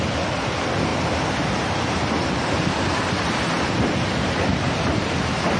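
Steady rush of churning sea water below the bridge, with wind buffeting the microphone.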